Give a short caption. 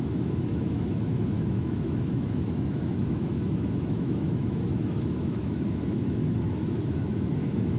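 Steady low cabin noise of a jet airliner in flight, heard from a window seat, with faint voices now and then.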